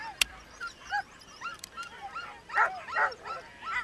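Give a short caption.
Sled dogs barking and yipping in repeated bursts of quick calls, with wavering whines in the lulls between.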